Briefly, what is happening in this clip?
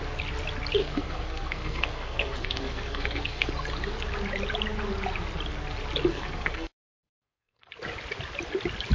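Shallow stream trickling and babbling over rocks, with a faint low wavering hum under it during the first part.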